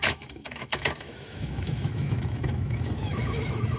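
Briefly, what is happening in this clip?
Clicks of a key in a car's ignition.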